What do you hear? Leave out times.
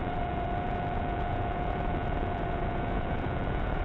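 FPV quadcopter's brushless motors and propellers whining in flight: one steady tone over a rushing noise.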